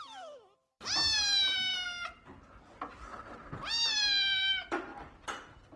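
Grey-and-white kitten meowing three times, about two seconds apart: loud, drawn-out meows that each rise quickly and then slide slowly down in pitch.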